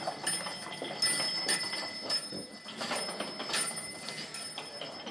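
Plastic wheels of a toddler's ride-on toy dump truck and the pull-along toys towed behind it rolling and rattling over a hardwood floor, with irregular clacks about every half second.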